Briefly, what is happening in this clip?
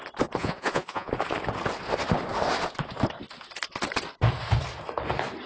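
Cardboard shipping box and packaging being handled on a tiled floor: irregular scrapes, rustles and knocks as a badminton racket in its cover is pulled out.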